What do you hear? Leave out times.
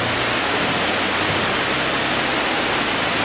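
Waterfall: a steady rush of falling water splashing over rock.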